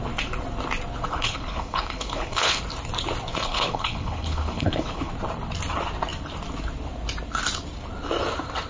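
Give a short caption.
Close-miked chewing and biting of two people eating by hand, mixed with soft tearing of luchi (puffed fried bread) and scattered sharp clicks.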